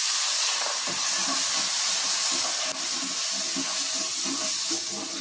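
Cold milk hitting a hot roux in a cast iron skillet: a loud, steady sizzling hiss that starts suddenly and eases off a little near the end. From about half a second in, a wooden spatula stirs the gravy and the pan.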